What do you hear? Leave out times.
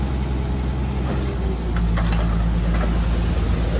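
Diesel engine of heavy earth-moving machinery running hard and steadily. Its note shifts up and down several times as the load changes.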